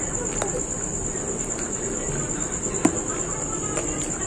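A few faint, sharp crunches of a dry chunk of multani mitti (Fuller's earth clay) being bitten at the mouth, about three seconds in the strongest, over a steady high-pitched whine.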